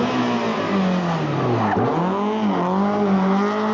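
BMW E30 M3 rally car's four-cylinder engine at speed: the engine note falls about a second in, then climbs again as the car pulls away.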